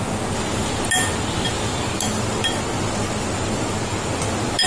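A metal spoon clinking against a glass bowl while cut raw mango pieces are scraped out, four short ringing clinks in all. The loudest come about a second in and near the end, with two lighter ones between.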